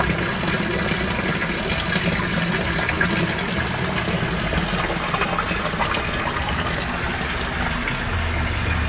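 Steady rush of running water in a shallow concrete tank of catfish fry.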